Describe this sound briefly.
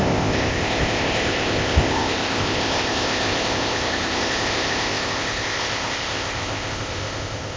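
Ocean surf breaking and washing over the shallows.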